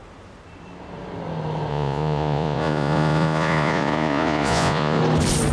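An armored truck approaching and growing louder over the first few seconds, its engine running with a steady whine. Near the end come two sharp knocks as money sacks land on the sidewalk.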